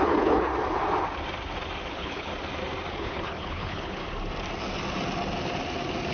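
Automatic car wash at work, heard from inside the car: water and soap spraying against the windows over the steady noise of the wash machinery, louder for about the first second.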